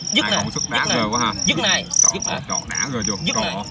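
Fighting crickets chirping: a high, finely pulsed chirp that keeps going steadily, with one louder chirp about two seconds in.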